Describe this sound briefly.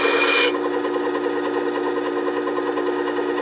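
Steel chip breaker from a hand plane being ground against the coarse spinning abrasive disc of a Work Sharp sharpener, a steady grinding rasp over the motor's hum, to curve its edge.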